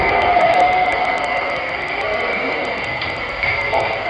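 Players' voices calling out on an indoor five-a-side football pitch, one drawn-out call fading over the first second or so, over a steady high-pitched hum in a large hall; a faint knock near the end.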